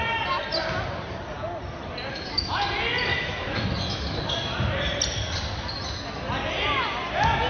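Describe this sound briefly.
A basketball being dribbled and bounced on a hardwood gym floor during play, the bounces echoing in the large gym, amid players' and spectators' voices.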